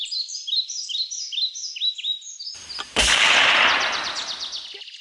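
A songbird repeating quick falling chirps, about three a second, then a single gunshot about three seconds in, whose echoing tail dies away over about two seconds.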